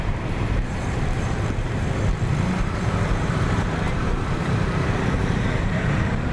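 Steady low rumble of wind buffeting and tyre noise on the microphone of a GoPro Hero 7 Black action camera riding on a moving bicycle.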